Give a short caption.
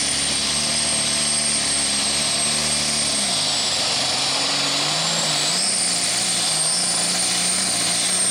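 AGCO super stock pulling tractor's turbocharged diesel under full power on a pull.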